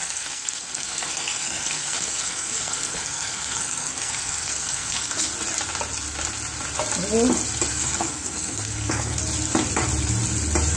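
Chopped onion hitting hot oil in a stainless steel kadai and sizzling, loudest just as it goes in. In the second half a metal spoon scrapes and clicks against the pan as the onion is stirred.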